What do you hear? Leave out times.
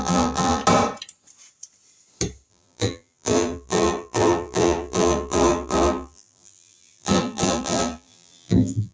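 Copper-faced hammer rapidly striking the aluminium crankcase of a Norton Commando engine to drive the case halves apart.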